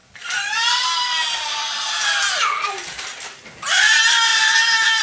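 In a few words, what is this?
child voice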